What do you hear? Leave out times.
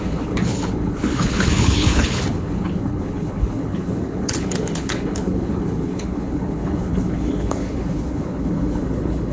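Domestic tabby cat purring steadily while being stroked.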